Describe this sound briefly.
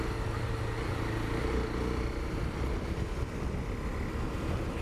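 Honda CB 300's single-cylinder engine running steadily while the bike is ridden, with heavy wind rush on the microphone.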